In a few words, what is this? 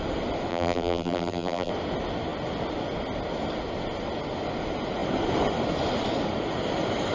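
ocean surf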